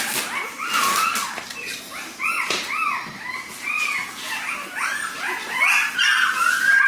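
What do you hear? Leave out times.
A litter of eight-day-old Rottweiler puppies crying: many overlapping high-pitched whines and squeals, nonstop, from hungry pups waiting to be fed.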